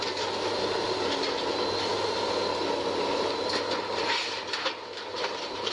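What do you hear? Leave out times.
Liebherr hydraulic excavator running steadily while it tears into a metal-clad building.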